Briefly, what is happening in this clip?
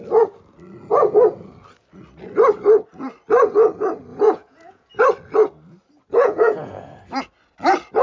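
Large black-and-tan Gaddi dogs barking in repeated runs of short, loud barks with brief pauses between runs.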